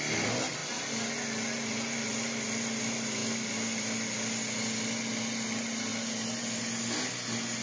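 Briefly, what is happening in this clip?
Toyota Hilux Vigo drag-racing pickup doing a burnout.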